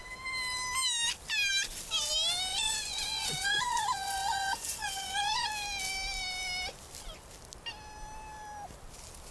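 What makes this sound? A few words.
fox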